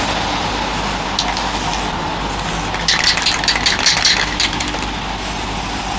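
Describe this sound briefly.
Small angle grinder with a thin cutting disc running at speed and grinding the steel guard of a knife, a steady hiss over a high whine.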